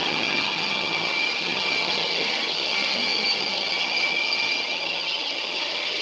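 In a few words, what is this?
crowd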